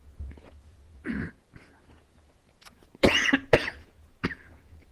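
A man coughing on a mouthful of food while eating. There is a short cough about a second in, then two loud, harsh coughs a little after three seconds in, and a smaller one after them.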